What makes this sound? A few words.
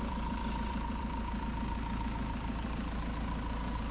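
motor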